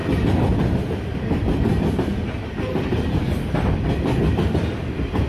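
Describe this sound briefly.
Freight train's covered hopper wagons rolling past at speed.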